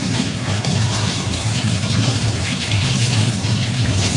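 Kitchen tap running steadily into a stainless steel sink while a brinjal is rubbed clean under the stream; the water is shut off at the very end.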